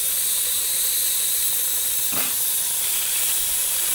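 Chicken pieces frying in oil in a steel pot, a steady high sizzle, with one short knock of the ladle against the pot a little past two seconds in.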